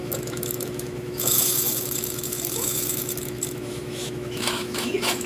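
Roasted coffee beans poured from an aluminium cup into a metal hand coffee grinder, rattling down onto the burr and the walls for about a second and a half. A few scattered clicks of beans settling follow near the end.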